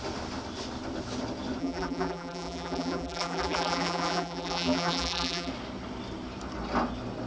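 Ride inside a Poma eight-seat detachable gondola cabin (TCD8): a steady mechanical hum with scattered clicks and knocks, and a louder rattling stretch about three to five seconds in.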